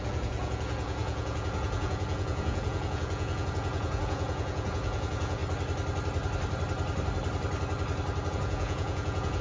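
Engine of the borewell rig's mud pump running steadily with a fast, even pulse, circulating muddy water through the hoses down the borehole during drilling.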